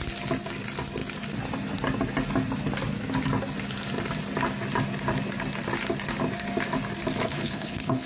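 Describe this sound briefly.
Cast-metal meat grinder crushing brittle pieces and pushing the crumbs out through its die plate: a dense, unbroken crackling and crunching over a low steady hum.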